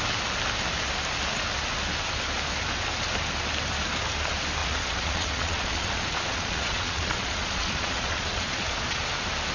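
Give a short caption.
Steady rain falling on leafy trees, an even patter with no letup.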